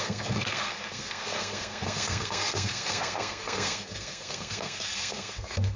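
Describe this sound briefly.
A cardboard delivery box and its packaging being handled and opened: scattered knocks and rubbing.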